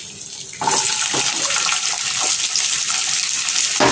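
Chopped onions dropped into hot oil in a kadai, sizzling hard from about a second in, after a faint quiet start. A single sharp knock near the end.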